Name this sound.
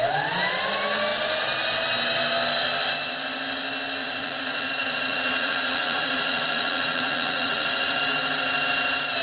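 electric motor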